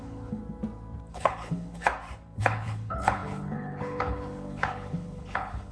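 Kitchen knife slicing a cucumber on a wooden cutting board: a string of sharp chops against the board, about eight, roughly two a second, starting about one and a half seconds in.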